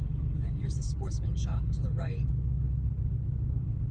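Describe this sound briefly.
Steady low rumble of a car's engine and tyres, heard from inside the cabin while driving at road speed.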